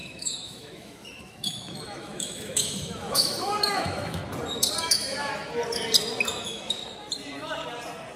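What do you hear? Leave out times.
A basketball bouncing on a hardwood gym floor during play, in repeated thuds, with players and spectators calling out, all echoing in the gymnasium.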